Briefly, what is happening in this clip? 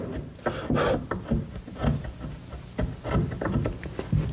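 Wood chisel pushed by hand, paring out a hinge mortise in the edge of a wooden door: irregular scraping cuts and chip-clearing strokes.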